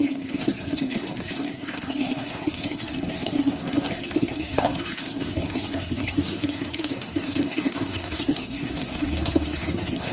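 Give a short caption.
Water poured from a plastic mug over long hair, splashing and dripping onto a wet concrete floor, over a steady run of water throughout.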